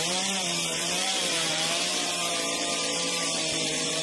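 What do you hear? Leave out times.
Chainsaw running while cutting through a fallen tree, its pitch dipping under load and picking up again several times.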